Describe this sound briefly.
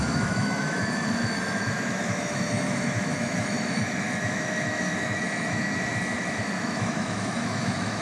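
Aircraft turbine engine running on the ground.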